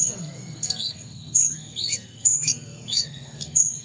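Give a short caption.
Male Van Hasselt's sunbird (kolibri ninja) calling persistently in a cage.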